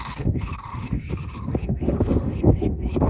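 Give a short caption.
A pair of blue cranes calling in flight, giving many short, repeated honking calls, over heavy wind noise buffeting the microphone.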